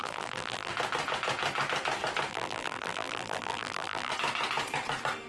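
A fork beating egg and a little water into an egg wash in a plastic tub: rapid, even clicking of the fork against the tub, stopping near the end.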